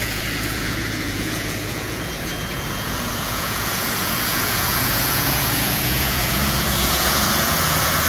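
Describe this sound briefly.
Lorry engines running close by amid passing road traffic.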